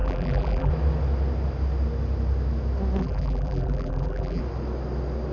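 Steady outdoor background: a constant low rumble with insects chirping high-pitched every second or two.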